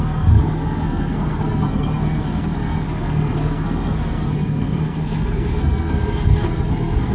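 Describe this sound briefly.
Boat engine idling with a steady low hum, under the wash of sea water against the hull, with a few dull knocks.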